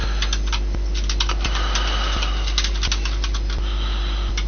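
Typing on a computer keyboard: a run of irregular, quick key clicks, over a faint steady low hum.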